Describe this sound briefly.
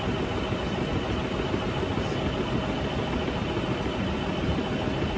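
Electric honey extractor running steadily at low speed, its basket spinning uncapped frames of honeycomb.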